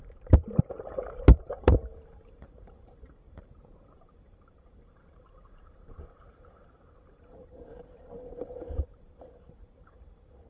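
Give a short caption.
Muffled water sloshing and gurgling heard through a submerged camera, with scattered sharp clicks.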